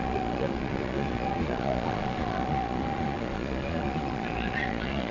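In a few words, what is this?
commuter train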